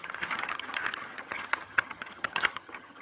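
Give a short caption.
Small round wooden discs clattering and scraping against each other and the hard surface as hands push and shuffle them about.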